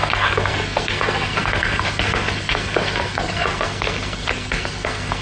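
Footsteps of several boys walking across the classroom and out, a quick, irregular patter of shoe taps that grows fainter and sparser as they leave.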